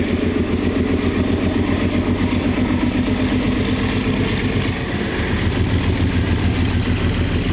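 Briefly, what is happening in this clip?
MLW RS-18 diesel locomotive.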